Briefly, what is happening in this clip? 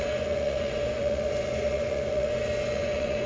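Tool and cutter grinder running with a steady motor whine and hum, the wheel grazing the teeth of a 15-tooth milling cutter in four short gritty hisses while sparking out the final pass.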